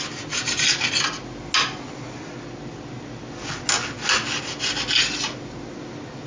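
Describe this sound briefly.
Kitchen utensil scraping and rubbing in several short bursts of scratchy strokes.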